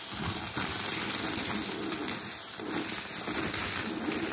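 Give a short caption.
Vacuum cleaner running with a crevice tool on its hose, sucking up confetti, sequins and clumps of dust from a shaggy rug; the pieces click and crackle constantly as they are drawn up the hose.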